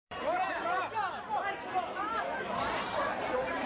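Many people's voices talking over one another in a crowd, after the sound cuts out for a moment at the very start.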